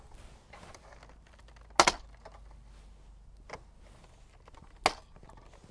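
Handling clicks and knocks as a camera or phone is adjusted to zoom in, with two loud sharp clicks about three seconds apart and a few lighter ones, over a faint low hum.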